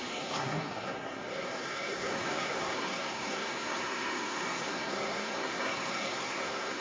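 Milltronics RH-25 CNC mill at the end of an automatic tool change: a sharp knock about half a second in as the tool carousel swings away, then the spindle spins up, its pitch rising about one and a half seconds in, and runs with a steady whine over a hiss of machine noise.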